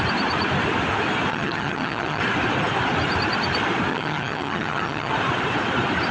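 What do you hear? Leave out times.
Water pouring through two opened dam spillway gates and churning in the river below: a loud, steady roar.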